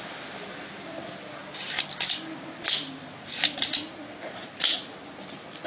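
Sharp metallic clicks and snaps from a Microtech HALO V out-the-front automatic knife being handled. Two loud snaps about two seconds apart stand out, with lighter clicks before, between and near the end.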